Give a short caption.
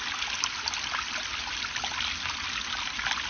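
Shallow water running down a stone channel and splashing over a step, a steady trickling with small splashes.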